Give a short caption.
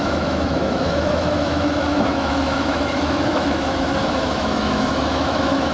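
JCB tracked excavator's diesel engine running steadily under load while it digs.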